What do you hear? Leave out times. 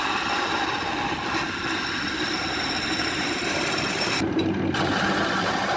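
Wood lathe spinning an areca root blank while a hand-held turning tool cuts into it: a steady scraping rasp of the cut, with the lathe running underneath.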